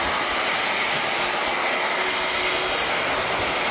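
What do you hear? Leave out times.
Boeing 747-400's four GE CF6-80C2 turbofan engines at taxi power: a steady, loud jet rumble and hiss with a high whine held throughout.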